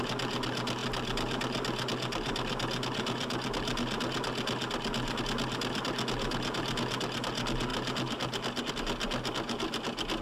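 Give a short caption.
1901 Burrell agricultural steam traction engine running, with a fast, even clatter of exhaust beats and motion work.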